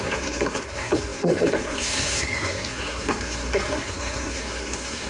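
Thickened crab and tofu soup bubbling in a pan as a utensil stirs it, with scattered light clicks of the utensil against the pan. A brief louder sound comes about a second in.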